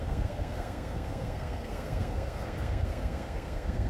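Low, uneven rumble of wind buffeting the microphone over a steady background hum.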